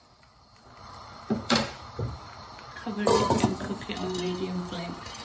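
Metal clanks on a stainless steel cooking pot: a few light knocks a couple of seconds in, then a loud clank with a ringing tone about three seconds in as the steel lid is set on the pot.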